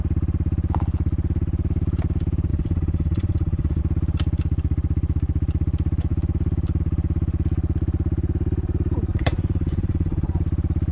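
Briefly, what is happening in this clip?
Dirt bike engine idling steadily, close up, with even firing pulses and no revving. A few sharp clicks sound over it.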